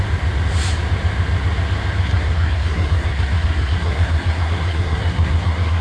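Diesel engines of a lash-up of GE Dash 9-44CW locomotives working under throttle, a deep pulsing rumble that grows louder as the loaded train approaches.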